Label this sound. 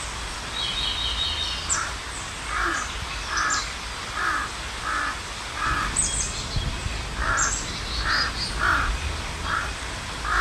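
crow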